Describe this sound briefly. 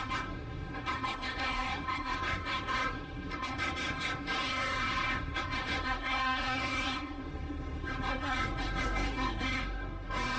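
Heavy diesel parade vehicles idling with a steady low rumble.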